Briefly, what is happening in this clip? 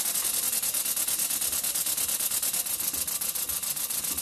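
Pneumatic peg-sorting machine running: a steady hiss of air with rapid, evenly spaced clicking.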